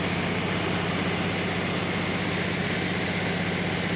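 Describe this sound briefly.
Floatplane engine and propeller running steadily in flight, heard from inside the cabin: an even, unchanging hum with a few steady low tones.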